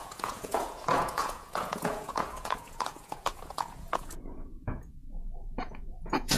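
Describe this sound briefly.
A man laughing hard: a quick run of breathy, gasping bursts.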